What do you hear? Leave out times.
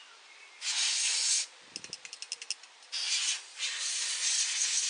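Aerosol chain degreaser hissing in long sprays onto a bike chain.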